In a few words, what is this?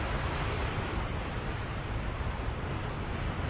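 wind and water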